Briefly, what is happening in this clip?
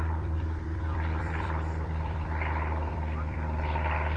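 An engine drones steadily over a low rumble, its pitch drifting slowly up and down.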